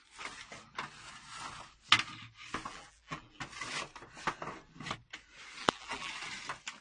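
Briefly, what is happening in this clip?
A long wooden peel scraping and knocking a metal loaf tin across the floor of an earthen wood-fired oven to draw out the baked bread. It is a run of rough scrapes with a few sharp knocks.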